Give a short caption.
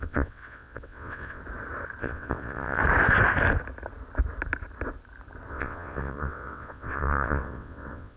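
Irregular knocks, clicks and rustles from handling ice-fishing gear on the ice.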